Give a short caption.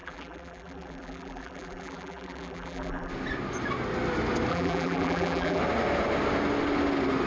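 Diesel engines of silage machinery running with tyre noise.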